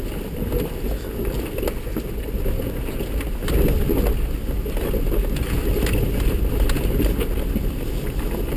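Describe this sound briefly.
Steady low rumble inside the cab of an off-road 4x4 rolling down a rocky trail.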